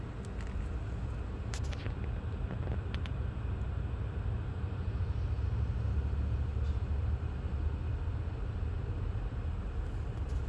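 Diesel locomotive working as a mid-train distributed-power unit (CN 3023 in EJ&E paint, a GE ES44AC) rolling past: a steady low rumble that swells in the middle as it passes, muffled from inside a car. A few brief clicks come about one and a half and three seconds in.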